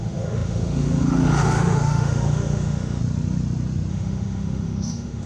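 A motor vehicle's engine passing by, swelling to its loudest about two seconds in and then fading away, with a short high chirp near the end.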